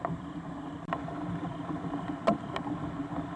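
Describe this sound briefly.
Steady rain hiss picked up by a trail camera's microphone.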